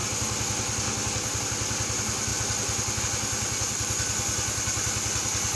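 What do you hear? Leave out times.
Sawmill band saw running steadily.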